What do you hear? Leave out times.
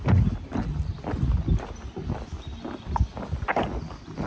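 Footsteps walking along a floating marina dock, an uneven string of knocks and taps.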